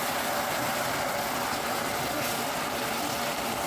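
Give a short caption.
Hot water poured onto molten sugar caramel in an aluminium pudding mold.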